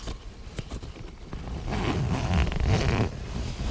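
Rustling of a bivy bag's fabric with a zipper-like rasp, louder about two seconds in.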